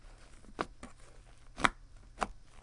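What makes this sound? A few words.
slime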